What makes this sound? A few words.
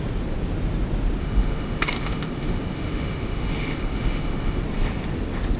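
landing net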